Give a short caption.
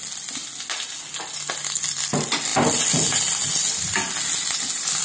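Minced garlic sizzling in hot oil in a nonstick frying pan, a steady hiss, as it is sautéed. A wooden spatula scrapes and taps against the pan a few times while stirring.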